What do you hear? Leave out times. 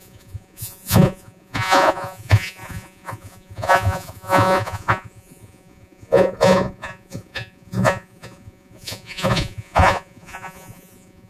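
Kitchen knife cutting a Korean radish into chunks on a plastic cutting board.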